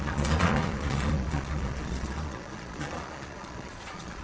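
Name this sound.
boat engine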